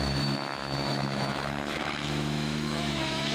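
450-size RC scale Cobra helicopter's motor and rotor running with a steady, even whine.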